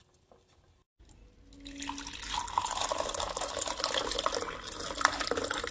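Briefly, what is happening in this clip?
Water boiling faintly in a steel pot with tea leaves.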